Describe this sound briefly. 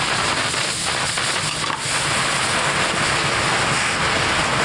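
Aluminium pressure cooker venting a strong jet of steam from its valve: a loud, steady hiss with a light crackle. The cooker is letting off its pressure after the chickpeas have cooked, before the lid is opened.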